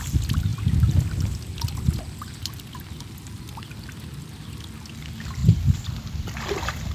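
Water dripping and trickling from a bamboo fish trap just lifted out of the water, with scattered small clicks and low handling bumps.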